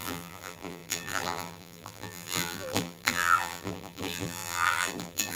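Metal spatula scraping and clinking against a metal kadai while stirring a thick gravy, in irregular strokes.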